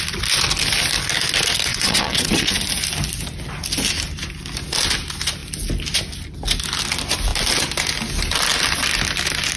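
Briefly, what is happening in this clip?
A sheet of paper being folded and creased by hand, rustling and crinkling in stretches with small taps.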